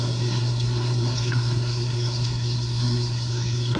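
Reef aquarium's circulation running: a steady low pump hum with water trickling and moving, and a single sharp click near the end.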